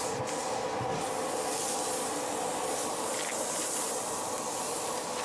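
Raw ground-beef hamburger patties sizzling on the hot grate of a charcoal kettle grill, a steady hiss. A few faint taps come as more patties are laid down.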